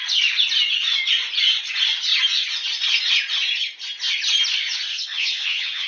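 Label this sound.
birds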